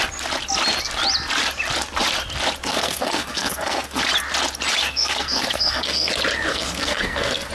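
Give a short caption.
A whole rohu fish being scraped back and forth by hand against a rough stone slab to strip its scales.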